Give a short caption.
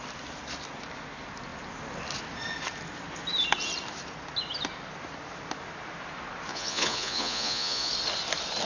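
Radio-controlled 6x6 model truck driving over leaf litter.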